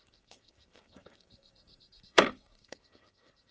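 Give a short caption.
A heavy cleaver chopping through a rack of raw ribs on a wooden chopping board: five sharp, loud chops at uneven intervals.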